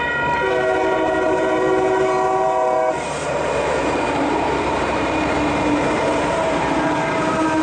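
Union Pacific SD70M locomotive's air horn sounding for the grade crossing: a short break just under half a second in, then a long blast whose chord drops in pitch as the lead unit passes a little over two and a half seconds in. After that the locomotives and freight cars rush by with the clatter of wheels on the rails.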